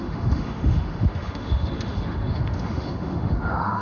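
A few hollow knocks and bumps of kayak paddles against plastic kayak hulls during the first couple of seconds, over a steady low rumble.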